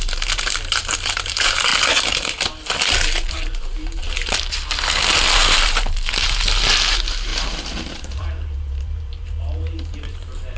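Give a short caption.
Foil trading-card pack wrappers being torn open and crumpled by hand, in irregular bursts of crinkling with short pauses.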